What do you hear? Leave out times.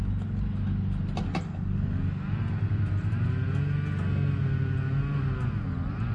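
A nearby engine running with a steady low hum.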